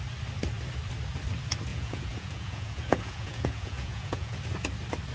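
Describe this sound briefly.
Rain falling, with large drops hitting leaves and puddles as irregular sharp taps over a steady low rumble.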